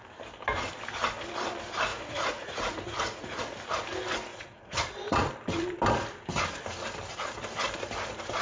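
A spatula scrapes and stirs thick semolina halwa around a steel kadhai in a steady run of strokes, with a few sharper knocks against the pan around the middle and near the end. The halwa has thickened enough to start pulling away from the pan's sides.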